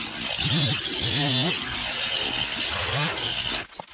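Gas chainsaw cutting through fallen tree limbs, its engine revving up and dropping back over and over as the throttle is worked. The engine cuts out suddenly near the end, leaving a few faint clicks and knocks.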